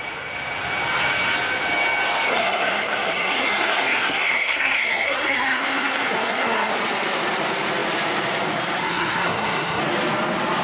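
Twin-engine Airbus A320-family jet airliner climbing out at takeoff thrust close overhead. The loud, steady jet engine noise swells about a second in, with a high fan whine that slides down in pitch as the plane passes.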